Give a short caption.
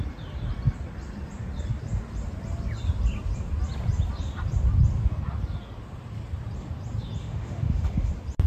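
Several birds chirping and calling.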